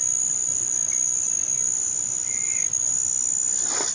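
Insect's steady high-pitched trill, one unbroken tone over an otherwise near-silent natural background. A faint short chirp comes about two and a half seconds in, and two brief soft noises come near the end.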